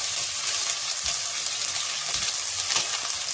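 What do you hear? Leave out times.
Chopped onions frying in oil in a stainless steel pot: a steady sizzle full of fine crackles.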